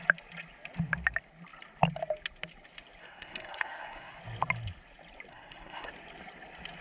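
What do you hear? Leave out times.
Water sloshing and gurgling around a camera held at and just under the sea surface, with splashes and scattered sharp clicks as it moves.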